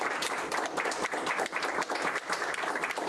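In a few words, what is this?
applause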